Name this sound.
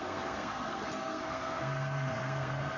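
machine hum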